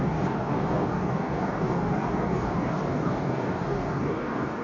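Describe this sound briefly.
Steady noise of aircraft in flight, engine and rushing air, with no distinct events.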